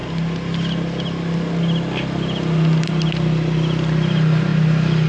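Steady low motor hum, with faint short chirps repeating and a couple of sharp clicks a little after two and a half seconds in.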